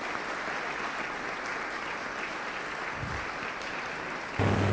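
Audience applauding, faint and steady. Near the end a low steady hum comes in.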